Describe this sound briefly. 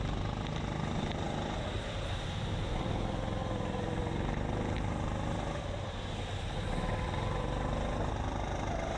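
Racing go-kart's engine heard close up from an onboard camera on the kart, running hard with its pitch rising and falling as it accelerates and slows through the corners, over a steady rushing noise.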